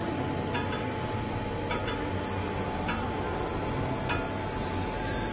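TIG welding arc at 180 amps on stainless steel pipe: a faint steady hiss with a thin high whine. Sharp ticks come about every second and a quarter.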